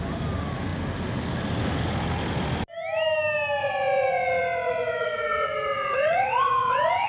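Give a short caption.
Street traffic noise.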